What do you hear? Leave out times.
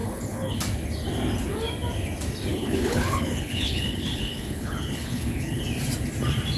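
Small birds chirping outside.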